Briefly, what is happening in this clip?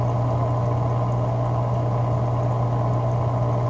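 Aquarium pump running with a steady low hum, alongside continuous water bubbling and trickling.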